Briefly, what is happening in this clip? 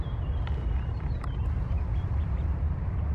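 Steady low rumble of wind on the microphone.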